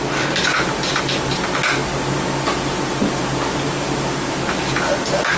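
Irregular sharp clicks and clinks of a small metal food dish as a cat paws at it and eats from it, a cluster near the start, a loud one about one and a half seconds in and the loudest near the end.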